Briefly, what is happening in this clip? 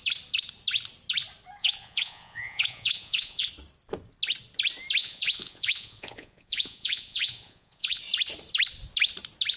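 Bar-winged prinia (ciblek) singing.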